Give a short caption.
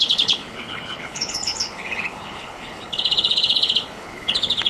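European greenfinch singing.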